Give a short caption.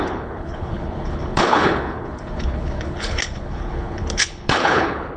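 Glock 17 9mm pistol firing on an indoor range, one-handed as a function check of the slide build.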